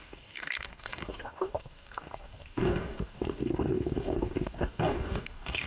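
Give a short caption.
Seawater sloshing and gurgling over a waterproof action camera bobbing at the surface, dipping under and breaking back out, with irregular splashes and sharp clicks of water on the housing.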